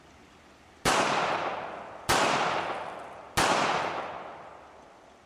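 Three pistol shots from a Smith & Wesson Bodyguard .380 pocket pistol, a little over a second apart, each followed by a long echo that fades away.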